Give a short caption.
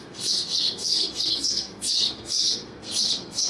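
Sparrows chirping at a nest box.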